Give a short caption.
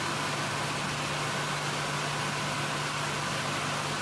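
Wall-mounted electric hand dryer running.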